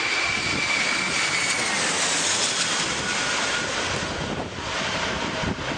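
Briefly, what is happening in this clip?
Twin-engine jet airliner on landing approach passing low overhead.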